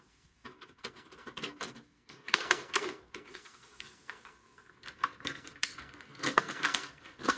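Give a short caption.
Irregular clicks, knocks and rattles of a fluorescent shop-light fixture being taken apart by hand: its long cover plate and plastic end housing are handled and knock against each other.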